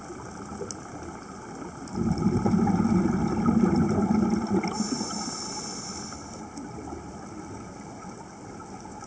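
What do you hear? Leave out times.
Scuba diver breathing through a regulator underwater.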